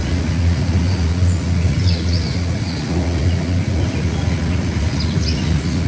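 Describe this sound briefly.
Small birds giving short, scattered chirps over a steady low background rumble.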